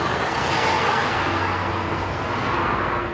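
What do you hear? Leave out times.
Boeing 777 freighter's twin GE90 turbofans at takeoff thrust as the jet lifts off and climbs away.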